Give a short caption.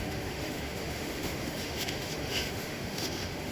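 Steady wash of shallow sea water and wind, with scattered small clicks and scrapes of shells and stones being picked over by hand.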